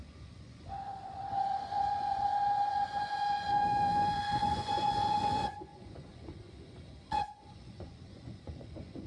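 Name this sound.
steam whistle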